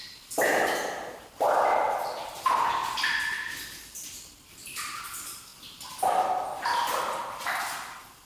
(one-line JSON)
{"title": "Aumetz, France - A dam into the mine", "date": "2016-03-20 10:15:00", "description": "In an abandoned iron underground mine, sounds of the drops falling into a gigantic water pool.", "latitude": "49.43", "longitude": "5.95", "altitude": "398", "timezone": "Europe/Paris"}